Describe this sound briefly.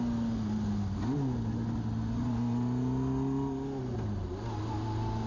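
Motorcycle engine running under way, loud and continuous, its pitch climbing and easing with the throttle. Several times the pitch jumps or drops abruptly, as the rider changes gear.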